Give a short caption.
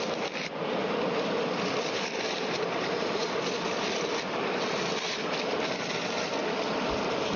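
Steady rushing of a waterfall, broken by a few brief dropouts.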